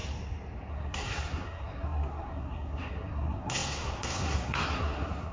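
Rapier-and-dagger sparring: several short scuffs and rushes of footwork on a dirt floor, with one sharp click of contact, the loudest sound, a little under four and a half seconds in, over a faint steady low rumble.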